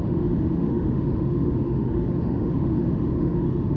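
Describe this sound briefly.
Steady in-flight cabin noise of a Boeing 737-800 heard from a window seat beside the wing and its CFM56-7B engine: an even, low rumble of engine and rushing air with a few steady hums in it.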